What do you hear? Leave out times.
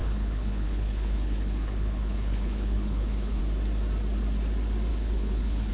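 ATV engine running steadily at low speed as the quad pushes through dense dry reeds, a low drone with a steady hiss over it.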